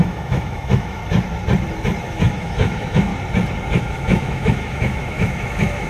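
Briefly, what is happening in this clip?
Steam locomotive No. 13268, an LMS Stanier Mogul 2-6-0, arriving.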